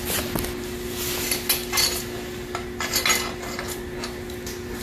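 Scattered light metallic clinks and taps as the steel tube of a motorcycle engine guard is handled and lined up on its frame mounting bolt, over a faint steady hum.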